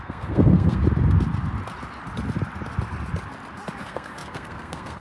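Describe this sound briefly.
A ridden horse's hooves thudding on grass as it runs across a field.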